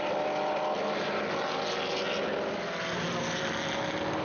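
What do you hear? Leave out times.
Formula Vee racing cars' VW Beetle-based flat-four engines running hard at racing speed. More than one engine is heard at once, a steady, loud, buzzing drone.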